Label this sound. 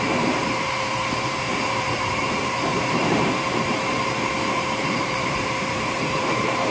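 air blower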